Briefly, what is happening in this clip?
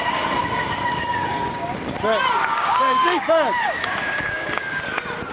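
Basketball game in a gym: spectators' voices talking and calling out, over a ball bouncing on the hardwood and sneakers squeaking on the court.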